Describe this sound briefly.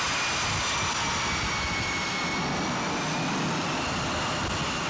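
Boeing F/A-18's twin jet engines running on deck.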